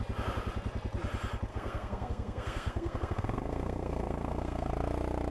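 Motorcycle engine running with a rapid, even beat, then opened up about three seconds in so that the beats merge into a steady drone.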